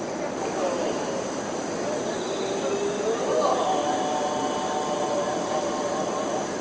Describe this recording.
Daesung Buddhist Temple, monks practising scriptures, 대성사, 불경 연습